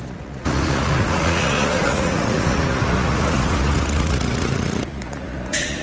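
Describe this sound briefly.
City road traffic noise, a steady hum of cars with no single vehicle standing out.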